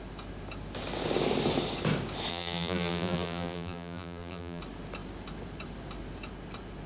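A clock ticking faintly and evenly, about two ticks a second. A soft rustling swell with a click or two rises and fades in the middle.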